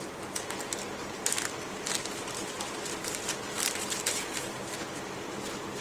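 Clear plastic bag crinkling and rustling in irregular sharp bursts as it is handled and opened to get a booklet out, over a steady background hum.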